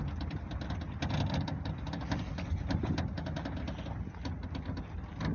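Off-road motorcycle riding along a rough dirt trail: a steady low engine and road rumble with many small irregular knocks and rattles from the bumps.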